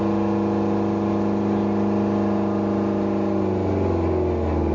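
Mahindra tractor's diesel engine running hard at high revs under load, holding a steady pitch, then easing off with a falling pitch about four seconds in.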